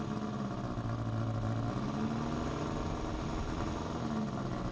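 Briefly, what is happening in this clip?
Toyota Starlet KP61 race car's engine running at a fast idle, its revs rising and falling over and over as the throttle is blipped.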